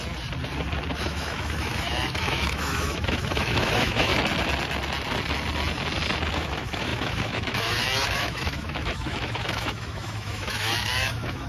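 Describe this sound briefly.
Motorcycle engines, a blue Yamaha dirt bike among them, running at speed and revving in repeated rising and falling sweeps, with wind rushing over the microphone.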